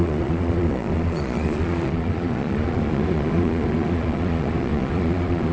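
Steady drone of spray-booth ventilation fans, with a constant hum running under an even rush of air.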